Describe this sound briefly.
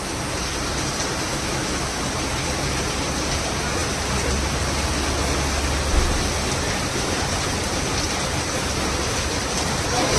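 Heavy rain pouring down on paved ground, a steady dense hiss of falling and splashing water.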